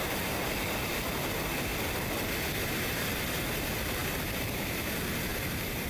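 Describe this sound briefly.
Loud, steady rushing roar recorded aboard the Armadillo Aerospace Stiga rocket in high-altitude flight.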